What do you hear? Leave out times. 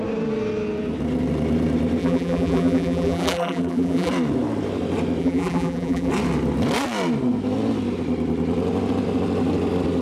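Two wheelie-bar drag-racing motorcycles idling at the starting line, their engines running steadily.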